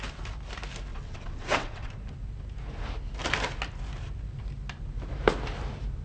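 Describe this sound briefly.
Loose sheets of paper rustling and scraping on a floor as they are picked up and gathered by hand, with three sharper rustles standing out, over a steady low hum.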